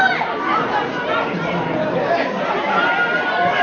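Voices at a football match during live play: several people calling out and chattering over one another, with a rising shout right at the start.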